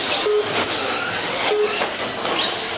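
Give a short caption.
Electric 1/10-scale short-course RC trucks racing on a carpet track: motors whining, pitch rising and falling with the throttle, over steady tyre noise.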